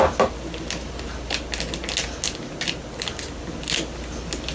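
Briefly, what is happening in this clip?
Small clear plastic pouch of slime crinkling and clicking as it is tugged and worked at to get it open, in irregular rustles and ticks.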